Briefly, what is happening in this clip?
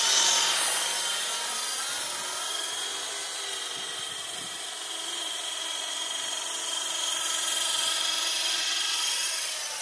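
Small electric single-blade RC helicopter (F645) flying: a high motor-and-gear whine over the rotor's hum.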